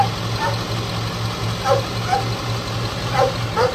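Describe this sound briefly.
Ford Super Duty tow truck's engine running with a steady low hum.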